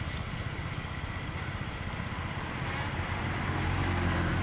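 A motor vehicle's engine running steadily, a low rumble that grows louder near the end.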